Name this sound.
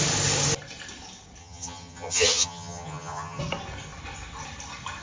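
water tap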